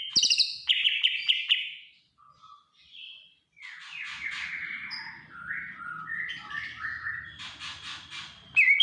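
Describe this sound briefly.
Greater green leafbird (cucak ijo) singing loudly: long runs of varied whistles, chirps and chattering notes, broken by short pauses. A low hum lies under some stretches.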